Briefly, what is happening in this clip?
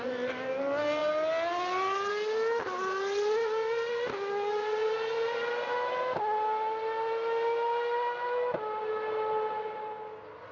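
2012 Formula 1 car's 2.4-litre V8 engine at high revs.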